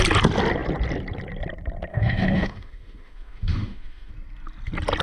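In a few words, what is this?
water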